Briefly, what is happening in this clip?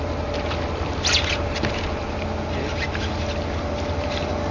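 Bass boat's electric trolling motor humming steadily.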